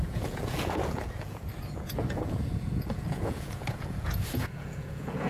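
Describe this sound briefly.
Steady low rumble of a sailboat under way, with wind on the microphone and a few short flaps or knocks.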